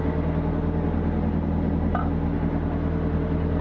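Fishing boat's engine running steadily, a low, even drone, with a light knock about two seconds in.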